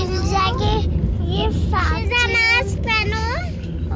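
A young girl singing in a high, childish voice, over the steady low rumble of the train she is riding.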